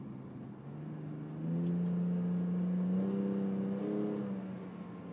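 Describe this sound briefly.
BMW E39 520i's M54 straight-six running through a straight-piped, muffler-deleted stainless exhaust with two Sebring resonators while cruising.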